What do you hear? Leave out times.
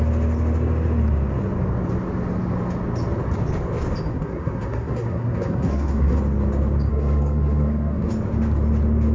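Volvo Olympian double-decker bus running along the road, heard from the upper deck. The engine note shifts up and down in steps as the bus changes gear and speed, with scattered short rattles and knocks from the bodywork.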